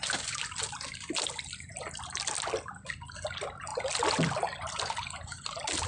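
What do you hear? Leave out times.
Sea water sloshing and splashing against the side of a small outrigger fishing boat, in short, irregular splashes.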